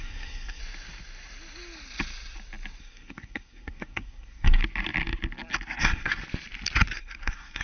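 Skis hissing over packed snow as the skier slows down, then a loud thump about four and a half seconds in followed by crackling knocks and rustle from the pole-mounted action camera being handled.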